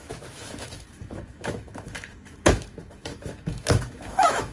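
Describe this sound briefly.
A knife slitting the packing tape on a cardboard shipping box and the flaps being pulled open: tape tearing, cardboard scraping and paper crinkling, broken by a few sharp knocks.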